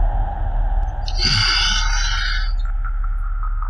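Low steady rumble, with one short raspy, breathy sound like a wheeze or sigh about one and a half seconds in.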